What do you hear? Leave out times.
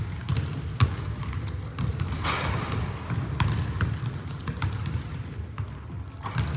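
Basketball being dribbled and bounced on a hardwood gym floor, a run of irregular thuds, with a few short high squeaks from sneakers on the court late on.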